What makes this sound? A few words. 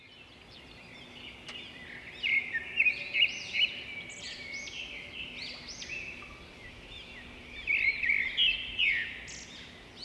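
birds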